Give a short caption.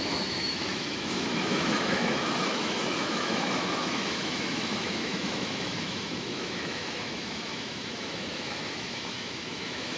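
Container freight train of intermodal flat wagons rolling steadily past, with a continuous rumble and clatter of wheels on the rails.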